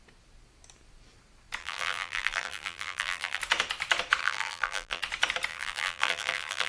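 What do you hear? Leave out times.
Typing on a computer keyboard in several bursts of rapid key clicks.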